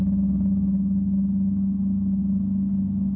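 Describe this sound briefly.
38-inch Paiste Earth Year planet gong, tuned to C sharp (136.10 Hz), played continuously with soft felt mallets: a loud, steady, deep drone.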